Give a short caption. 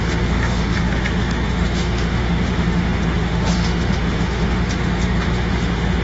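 Maltese mother dog licking and nuzzling a newborn puppy: many small, irregular wet clicks and smacks over a steady low hum.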